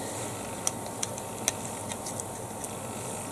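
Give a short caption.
Light, irregular clicks and ticks of small hand-held parts being handled as thin cutting wire is wound onto its holder, over a faint steady hum.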